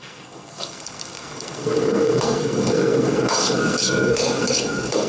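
Squid and vegetables stir-frying in a hot wok: a steady sizzle that comes up about one and a half seconds in, with a metal wok ladle clacking and scraping against the wok five or six times as the food is stirred.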